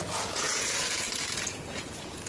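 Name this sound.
cat food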